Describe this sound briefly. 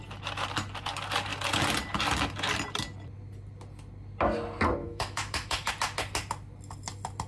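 Plastic packaging crinkling as live asari (Manila) clams are tipped out of their pack, the shells clattering into a ceramic bowl.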